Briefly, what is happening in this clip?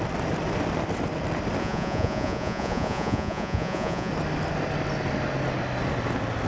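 Motorcycle engine running at highway speed, heard from the rider's onboard camera with heavy wind rush.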